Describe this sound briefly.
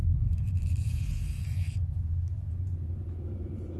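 Low rumbling drone of a suspense film score, slowly fading away.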